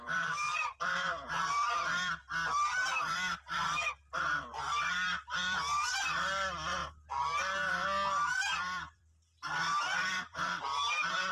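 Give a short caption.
White domestic geese honking loudly.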